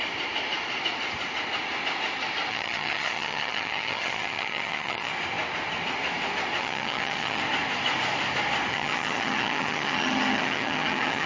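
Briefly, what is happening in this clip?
LNER A4 Pacific steam locomotive 60009 'Union of South Africa', a three-cylinder Gresley engine, approaching along the track, its running sound growing steadily louder as it draws closer.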